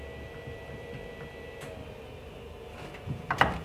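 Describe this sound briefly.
Hand work on a fuel pump sending unit.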